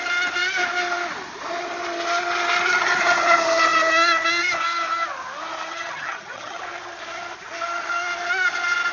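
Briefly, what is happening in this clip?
High-pitched whine of a Miss Geico V2 RC catamaran's TP4050 brushless electric motor, run by a Castle Mamba Monster ESC on 4S lipo, as the boat runs laps at full speed.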